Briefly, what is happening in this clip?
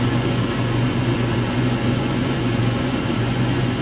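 A steady electric hum and whir, like a kitchen appliance's fan running, with a few light clinks of a metal spoon against the saucepan.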